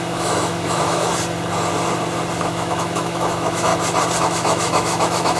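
Pastel pencil rubbing across pastel paper in short shading strokes, a soft irregular scratching.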